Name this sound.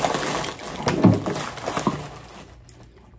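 plastic wrapper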